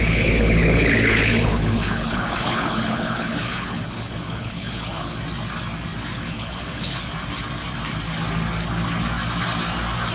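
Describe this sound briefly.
A motor vehicle engine running.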